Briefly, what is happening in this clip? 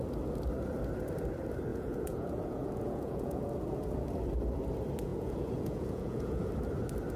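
Storm sound.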